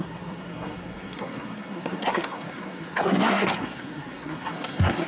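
Water sloshing and splashing at the rocky edge of a clear mountain pool, with a louder splash a little past halfway and a short sharp knock near the end.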